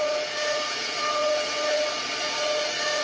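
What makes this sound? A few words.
CNC router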